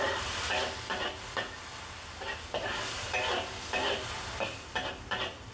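Garlic and chilies sizzling in hot oil in a wok while a spatula stirs and scrapes them around the pan, in short strokes about twice a second.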